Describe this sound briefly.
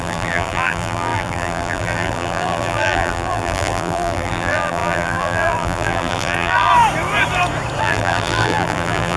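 Wind buffeting the microphone with a steady low rumble, under scattered distant shouts and calls from rugby players and spectators.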